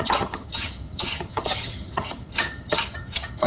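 Metal spoon stirring dry kosher salt and ground white pepper in a bowl: a run of short gritty scrapes through the grains, about two to three strokes a second.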